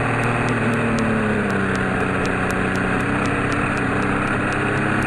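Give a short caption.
Car engine running under way.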